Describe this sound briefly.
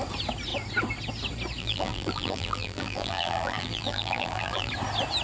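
Chickens calling: a steady stream of short, high, falling cheeps.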